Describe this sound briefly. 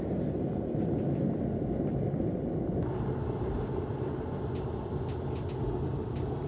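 Propane burner flames jetting from the top of a homemade fire umbrella, a steady low rushing noise.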